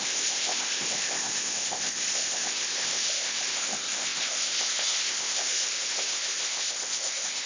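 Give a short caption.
Narrow-gauge steam train running, heard from an open-sided carriage as a steady, even hiss with no clear beat.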